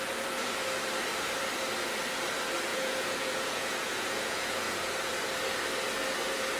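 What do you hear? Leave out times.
Handheld electric hair dryer running steadily, a constant rush of blown air with a steady motor whine, as it blows dry a monkey's fur.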